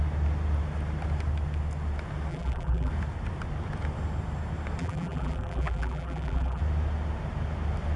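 Steady low rumble of distant highway traffic, with a few faint clicks over it.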